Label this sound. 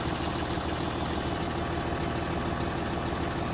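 dozer engine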